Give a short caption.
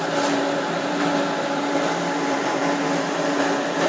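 Steady whir of a running high-power UHF TV transmitter's cooling fans: an even rushing noise with a steady hum under it. A few brief clicks sit on top.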